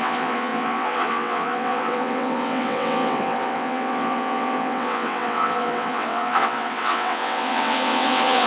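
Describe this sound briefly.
Electric motor of a converted Craftsman push mower spinning its blade at full throttle: a steady hum and whine.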